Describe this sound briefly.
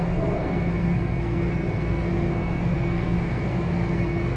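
Inside a Toronto Rocket subway car on TTC Line 1 as it pulls into a station and stands at the platform: a steady low rumble and hum from the car's running gear and ventilation.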